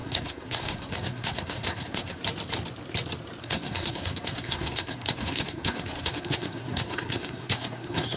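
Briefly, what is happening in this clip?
Keys being typed in quick, irregular clicks.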